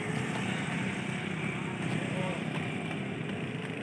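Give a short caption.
Road traffic: a steady hum of passing cars and motorcycle engines.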